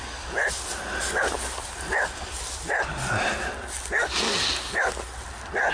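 A dog barking repeatedly: seven short barks, each a little under a second apart, with one longer pause midway.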